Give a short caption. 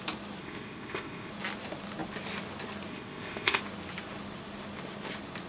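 Zorax full-face motorcycle helmet being worked down onto a head: scattered rubbing, scraping and light knocks of the shell and padding against hands and head.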